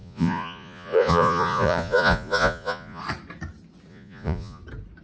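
Stifled laughing and chuckling from a few people, with a little soft voice, through the first three seconds or so. After that it drops to quiet, with one soft knock near the end.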